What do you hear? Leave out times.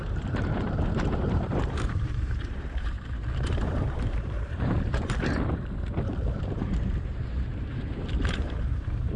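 Wind buffeting the action camera's microphone as a mountain bike rides a dirt forest trail, with scattered sharp clicks and rattles from the bike jolting over the bumpy ground.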